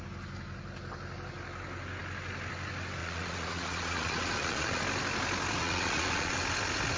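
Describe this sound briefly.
A truck door unlatching and a repeating chime pinging.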